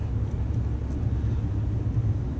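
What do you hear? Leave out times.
A steady low rumble runs throughout, with a few short clicks and rustles of hands fastening wire ties onto the cables.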